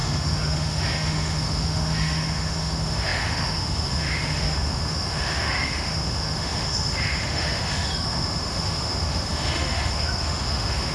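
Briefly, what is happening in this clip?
Insects chirring steadily over a low hum.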